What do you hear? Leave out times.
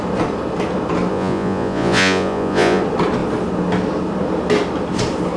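Scattered clicks and light knocks of a screwdriver and small metal parts being handled on a tabletop while Torx screws are taken out of a car radio unit's metal casing.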